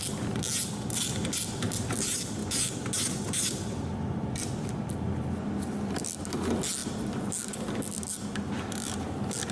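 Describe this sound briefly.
Quarter-inch drive ratchet with a 5 mm hex bit clicking in quick irregular runs as the bolts holding a rear electric parking brake actuator are backed out, over a steady low hum.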